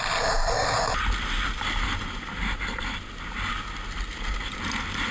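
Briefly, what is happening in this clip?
Skis sliding and turning through powder snow, heard from a helmet-mounted camera as an uneven rushing hiss with wind on the microphone and scattered knocks.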